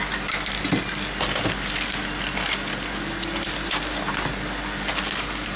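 Light knocks and clicks of a spray paint can being set down and magazine paper being handled, with one louder knock about a second in, over a steady low hum.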